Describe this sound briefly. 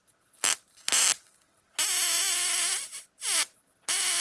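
High-voltage arc from a flyback transformer generator, drawn between the high-voltage lead and a pin of the transformer.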